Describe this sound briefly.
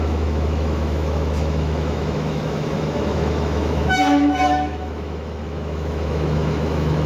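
ICF passenger coach running at speed on the track, a steady low rumble of wheels on rails.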